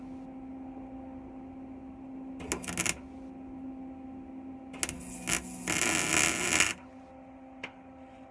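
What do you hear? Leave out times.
Short bursts of MIG welding arc crackle, tack-welding the steel tube subframe connector.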